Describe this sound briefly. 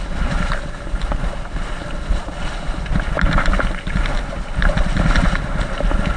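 Mountain bike rolling fast over a rough gravel and mud track: steady tyre noise on the stones, with frequent sharp knocks and rattles as the bike hits bumps. Some wind noise on the microphone.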